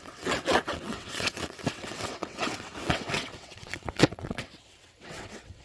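Hands rummaging in a nylon backpack: fabric rustling and scraping as a zipper pocket is worked and gear is pulled out, in irregular rustles and knocks that thin out near the end.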